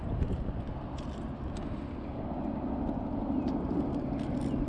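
Wind rumbling on the microphone, with scattered light metallic clicks of fishing pliers and lure hooks as a hook is worked free of a fish. A steady low hum comes in about two and a half seconds in.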